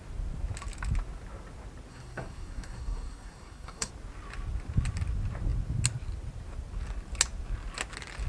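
Irregular sharp metallic clicks and scrapes of climbing gear and boots on rock during a via ferrata descent, over a low rumble.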